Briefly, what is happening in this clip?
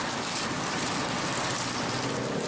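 Hot bars frying in hot oil: a steady sizzle with constant fine crackling.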